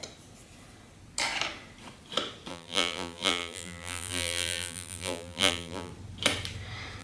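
Irregular clicks and taps of hand work on a mountain bike's rear V-brake and its cable, with an Allen key at the cable anchor bolt. About three and a half seconds in, the rear wheel is spun and the hub's freewheel ticks quickly for a second or so.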